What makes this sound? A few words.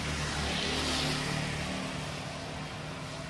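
motor scooter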